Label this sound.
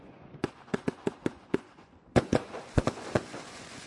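firework battery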